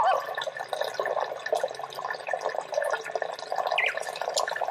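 Water trickling and dripping in a steady patter of small splashes, with a short warbling tone at the start and a brief sliding chirp about three and a half seconds in; the sound cuts off abruptly near the end.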